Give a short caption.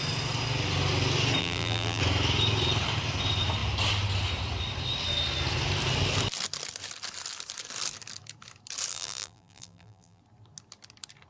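Street traffic.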